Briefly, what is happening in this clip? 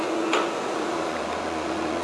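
CNC plate drilling machine running: a steady machine whir and hum with one held tone.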